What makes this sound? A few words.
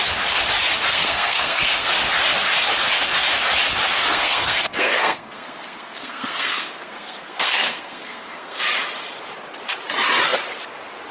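pouring seeds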